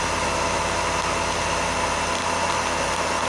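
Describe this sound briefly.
Nespresso Virtuo coffee machine brewing: a motor whine rising slowly in pitch as the capsule spins up, over a steady pump hum.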